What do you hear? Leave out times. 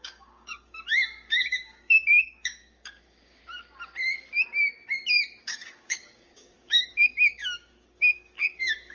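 Cockatiel singing: a steady stream of short chirps and whistled notes.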